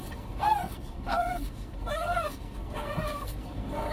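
A 17-year-old Shih Tzu with dementia whining over and over in short rising-and-falling whimpers, about six in a row, like a child's tantrum. A moving car's low rumble runs underneath.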